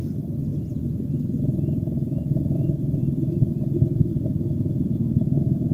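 Steady low outdoor rumble. Over it, a small bird chirps faintly, a run of short high notes about twice a second, from about half a second in until near the middle.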